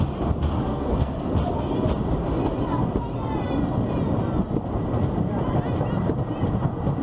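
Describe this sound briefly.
Blue Streak wooden roller coaster train rolling out of its station, its wheels rumbling and clattering along the track.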